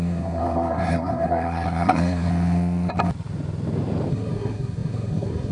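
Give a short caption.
Motorcycle engine running steadily at cruising speed.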